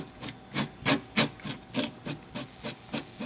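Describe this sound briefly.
Scales being scraped off a gutted rainbow trout.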